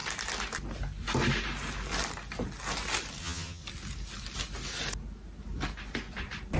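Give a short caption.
Clear plastic mailer bag crinkling and rustling as clothes are handled and packed, with scattered light knocks.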